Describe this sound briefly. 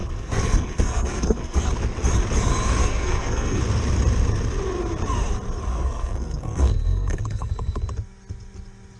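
Traxxas Slash RC truck driven hard on a 4S LiPo battery, heard from its onboard camera: the electric motor whines up and down in pitch with the throttle over tyre and road noise and wind rumble on the microphone.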